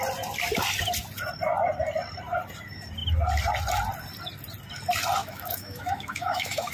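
Water splashing and sloshing as a large fish swirls at the surface close to the bank, in short irregular splashes, with birds chirping throughout.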